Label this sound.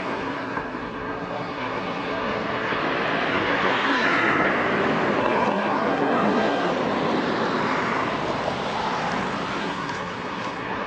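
traffic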